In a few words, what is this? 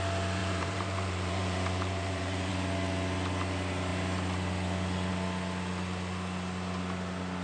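diesel locomotive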